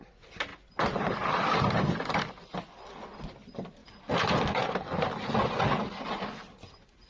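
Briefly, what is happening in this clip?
Bamboo poles and split bamboo strips clattering and knocking together as they are picked up and dropped onto a pile, a long run of irregular hollow knocks with a few brief pauses.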